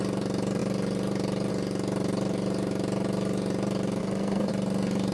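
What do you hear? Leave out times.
2014 Kawasaki KX250F's fuel-injected four-stroke single giving a few short bursts.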